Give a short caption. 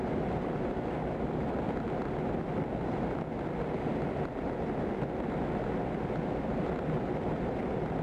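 Bosch motorized pallet conveyor running steadily, heard from on the pallet as a dense, even mechanical rattle and hum.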